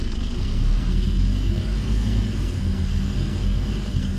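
Scania OmniCity N230UD double-decker bus's five-cylinder diesel engine under way, heard from inside the passenger saloon: a steady low drone that grows louder about a second in as the bus pulls along.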